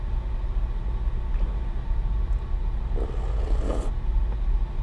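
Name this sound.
slurping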